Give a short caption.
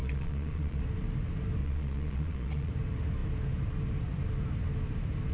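Cabin noise of an Airbus A350-1000 taxiing on the ground: a steady low rumble from its idling Rolls-Royce Trent XWB engines and rolling airframe, with a steady hum held at one pitch.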